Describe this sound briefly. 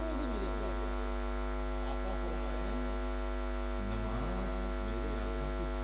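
Steady electrical mains hum from a PA sound system: a constant low buzz with many overtones, with faint voices wavering underneath.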